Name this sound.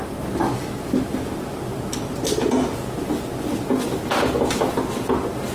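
screwdriver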